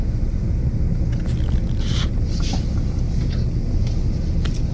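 Steady low room hum, with a few faint rustles and small ticks from hands handling a Brunton compass against a wooden board while levelling its clinometer.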